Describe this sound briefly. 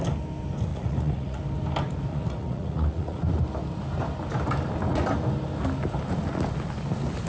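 Kobelco excavator's diesel engine running steadily, with the bucket knocking and scraping against rock and loose stones clattering at irregular intervals.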